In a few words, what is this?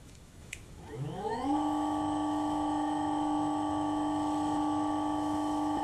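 electric motor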